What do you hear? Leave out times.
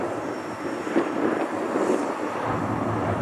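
Boeing 737-400 airliner landing: a steady rushing noise from its CFM56 jet engines that grows gradually louder as it flares and touches down.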